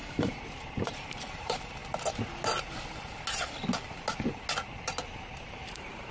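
Steel spatula stirring chopped colocasia leaves in an aluminium wok. Irregular metallic scrapes and clinks come roughly every half second as the spatula drags and knocks against the pan.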